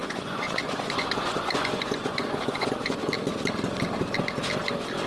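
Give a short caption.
Yamaha two-stroke single-cylinder motorcycle engine running at low speed under way.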